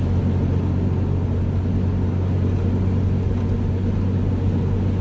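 Steady low rumble of a van driving at highway speed, heard from inside the cabin: engine and road noise.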